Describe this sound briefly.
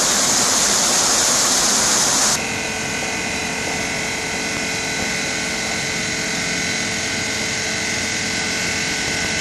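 Wastewater in an SBR aeration basin churning as air bubbles up through it, over a steady machinery hum.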